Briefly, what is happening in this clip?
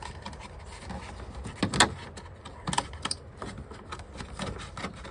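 Irregular clicks, taps and rustles of Romex cable being worked through the knockouts of a plastic electrical box.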